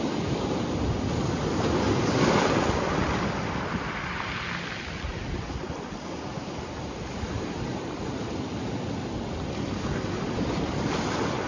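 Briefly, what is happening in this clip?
Sea waves breaking around boulders and washing up over a pebble beach.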